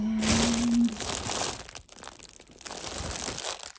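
Clear plastic bags crinkling as they are handled, in two stretches of rustling, the first about half a second in and the second near the end.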